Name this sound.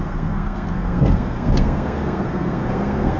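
car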